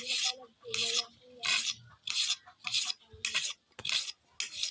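Kitchen knife slicing tomato on a plate: a steady run of short rasping strokes, nearly two a second, as the blade saws through the tomato and scrapes the plate.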